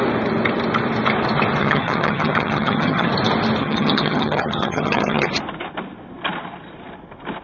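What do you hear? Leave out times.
MIT Cheetah quadruped robot running: a steady electric motor whine with rapid mechanical clattering from its legs and feet. This comes in three louder stretches, with fainter clatter between them.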